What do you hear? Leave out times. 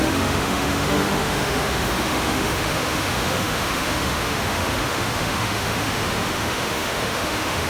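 Heavy rain falling, a steady dense hiss.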